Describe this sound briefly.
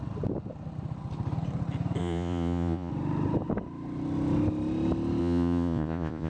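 Motorcycle taxi engine running under the rider.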